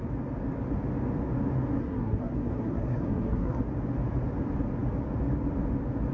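Steady road and engine noise of a car driving at speed, a low, even rumble.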